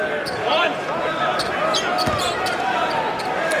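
Arena crowd chatter from many voices, with a basketball being bounced on the hardwood court by a player at the free-throw line, heard as a few short thuds.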